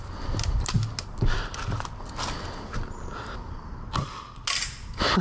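Clicks of a King Arms 120-round 40mm green-gas grenade shell being seated in a pistol-style airsoft grenade launcher, then a single sharp shot about four seconds in. A burst of rattling noise follows as the load of BBs lands.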